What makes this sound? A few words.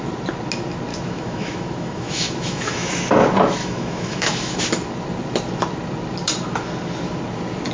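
handling noise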